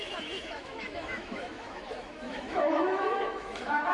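Many young girls' voices chattering at once, overlapping without clear words; a louder voice cuts in near the end.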